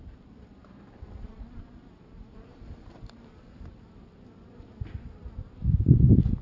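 Honeybees buzzing around an open top-bar hive: a faint hum at first, then a loud low buzz for under a second about six seconds in.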